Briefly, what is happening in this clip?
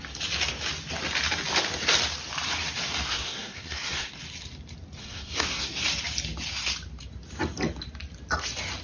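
A person eating close to the microphone: chewing.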